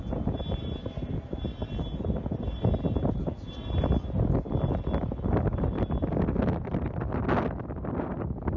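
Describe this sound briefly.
Wind buffeting a phone's microphone outdoors: loud, uneven rumbling gusts that rise and fall throughout.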